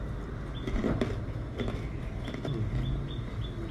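A series of short, high chirps, each dropping a little in pitch, repeating about three to four times a second from a small animal, with a few soft clicks and rustles about a second in.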